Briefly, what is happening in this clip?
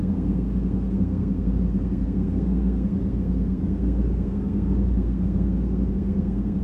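Yamaha crossplane inline-four superbike engine idling steadily through an SC Project titanium exhaust, a low, even drone without revving.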